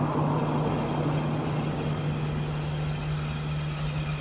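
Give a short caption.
Steam locomotive No. 15 Earl David approaching under steam. Its sound grows steadily as it nears.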